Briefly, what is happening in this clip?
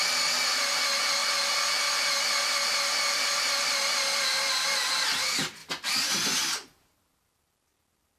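Triton T20 cordless drill boring bolt holes through steel, its motor whining steadily under load.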